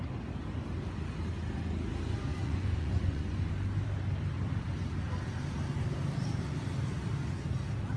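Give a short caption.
A steady low rumble.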